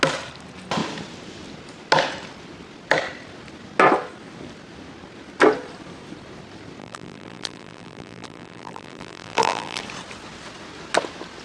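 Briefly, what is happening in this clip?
A large knife chopping raw chicken into big pieces on a wooden log block: about two dozen sharp chops at irregular intervals, some single and some in quick pairs.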